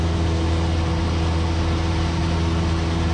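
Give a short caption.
Single-engine light aeroplane's piston engine and propeller running steadily in flight, heard inside the cockpit as a loud, even drone with a low hum.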